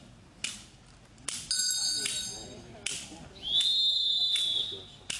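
Sharp cracks of a bite-work helper's stick striking during a Belgian Malinois bite, repeating about once a second. A whistle blows twice in the middle; the second is a long blast of about a second that rises slightly in pitch.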